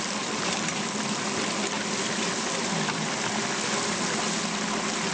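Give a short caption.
A machine running steadily: a continuous hum under an even rushing hiss.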